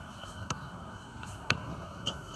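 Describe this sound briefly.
Arrows striking target bosses and bows being shot along the shooting line.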